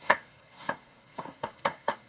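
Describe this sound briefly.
Kitchen knife chopping fresh ginger on a cutting board.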